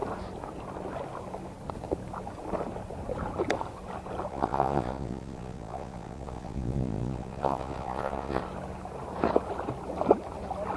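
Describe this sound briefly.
Shallow sea water splashing and sloshing in irregular spells as a hooked fish thrashes at the surface while it is reeled in on a light spinning rod.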